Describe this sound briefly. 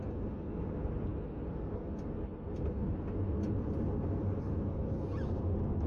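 A car driving at road speed.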